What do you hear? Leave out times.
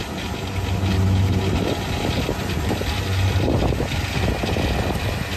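Kubota DC70 combine harvester's diesel engine running steadily as the machine crawls along on its tracks, with a few sharp knocks along the way.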